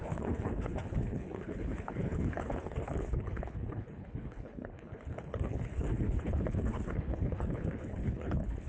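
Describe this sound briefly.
Mountain bike riding down a dirt forest singletrack, heard from a camera on the bike: wind rushing over the microphone and tyres rolling on dirt, with frequent short clatters and knocks from the bike over bumps.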